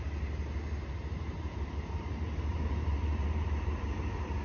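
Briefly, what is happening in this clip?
BNSF diesel freight train approaching and passing.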